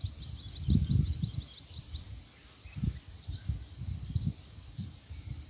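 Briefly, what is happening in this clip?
Wind buffeting the microphone in uneven low gusts.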